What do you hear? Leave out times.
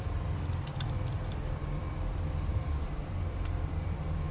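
Steady low background rumble, with a few faint sharp clicks scattered through.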